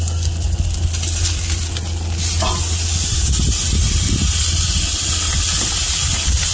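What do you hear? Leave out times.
Steak sizzling on the grates of a gas grill: a steady crackling hiss, with a few sharp clicks scattered through it.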